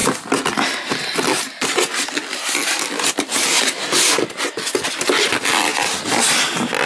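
Plastic wrapping crinkling and styrofoam packing inserts scraping and squeaking as a monitor is lifted out of its box: an irregular string of crackles, rustles and scrapes.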